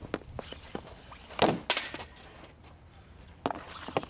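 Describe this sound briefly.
A run of hockey shots.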